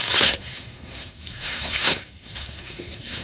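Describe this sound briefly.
Plastic bubble-wrap packaging crinkling and rustling as it is pulled off a selfie stick by hand, in uneven handfuls.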